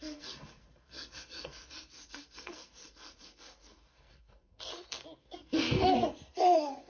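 Laughing: a run of quiet, quick breathy pulses, then a few louder pitched laughs from about four and a half seconds in.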